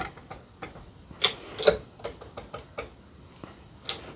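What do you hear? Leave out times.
Irregular metallic clicks and clanks from a chained bottle-jack press being worked on a harmonic balancer, with a few louder short rushes of noise in between.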